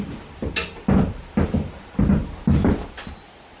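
Footsteps crunching through dry fallen leaves on a woodland floor, about two steps a second.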